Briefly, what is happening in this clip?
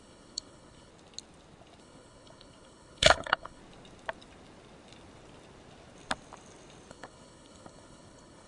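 Underwater, a Michelangelo Demo 2 85 speargun is fired.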